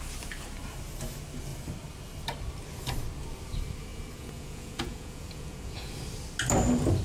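Scattered light clicks and knocks from a generator's removed sheet-metal side panel and its quarter-turn key latch being handled, with one louder metallic clatter near the end.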